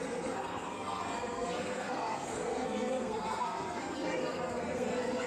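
Crowd chatter: many people talking at once in a continuous babble, with no single voice standing out.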